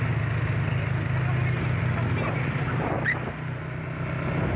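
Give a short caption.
Quad bike engine running steadily while riding along a dirt track.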